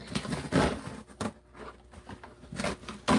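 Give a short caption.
Cardboard shipping boxes being opened and handled: an irregular string of sharp knocks and rustles.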